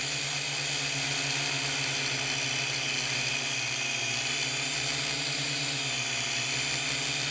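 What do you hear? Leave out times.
Syma X1 quadcopter's four small electric motors and propellers whining steadily in flight, heard close up from a camera mounted on the airframe, with the pitch drifting up and down a little as the motor speeds change.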